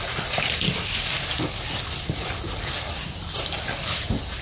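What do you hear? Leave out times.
African elephants moving and browsing at very close range: faint rustling of dry grass and brush, with a few sharp snaps.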